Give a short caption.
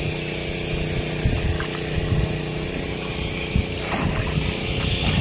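Kayak out on a river: low water and paddle-handling knocks over a steady low hum.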